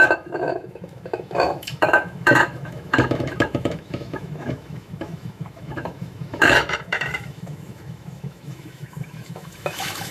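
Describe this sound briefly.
Dishes being washed by hand under a running kitchen tap: water streams and splashes into a steel sink, with repeated clinks and knocks of bowls and utensils against each other and the sink, most frequent in the later part.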